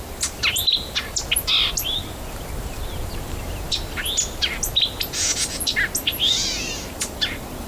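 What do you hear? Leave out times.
Small songbirds chirping and calling, many short high chirps and trills in clusters, over a faint steady background hiss.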